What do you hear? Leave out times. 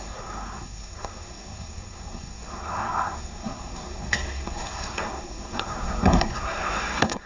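Handheld camera handling noise in a quiet, reverberant room: scattered clicks and rustles over a low rumble.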